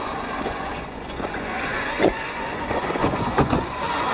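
Traxxas TRX-4 RC crawler with a Hobbywing Quicrun Fusion motor driving slowly over dirt and stones: a steady electric motor and gear whine, with tyres crunching on gravel and a few sharp clicks as it climbs over rocks.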